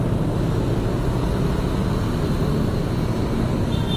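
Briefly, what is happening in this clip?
Motorcycle engine running steadily at low speed in dense scooter traffic, with a steady rush of road and wind noise.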